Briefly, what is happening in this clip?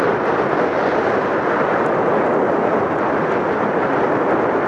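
Steady rush of wind over an action camera's microphone as a snowboard runs fast through powder snow.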